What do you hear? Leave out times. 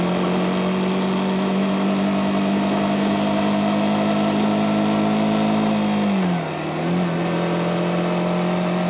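Suzuki GSX-S150's single-cylinder engine running through its stock exhaust while riding, the pitch climbing slowly as it gathers speed.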